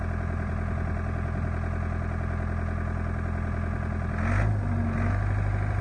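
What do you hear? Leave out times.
Ford 555D loader backhoe's four-cylinder diesel engine running steadily as the machine is worked.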